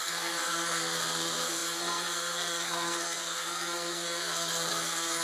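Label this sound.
palm sander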